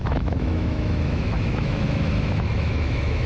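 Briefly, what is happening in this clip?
Motorcycle engine running under way, with heavy wind noise on the handlebar-mounted microphone. The engine note rises and falls with the throttle several times.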